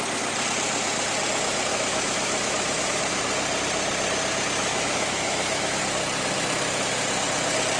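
1923 Ford Model T four-cylinder flathead engine running steadily at idle, with its newly fitted exhaust manifold.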